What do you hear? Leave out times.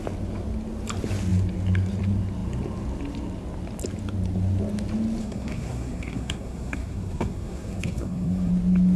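Close-miked eating of ice cream with raspberries and blueberries: chewing and wet mouth sounds with scattered light clicks of a spoon.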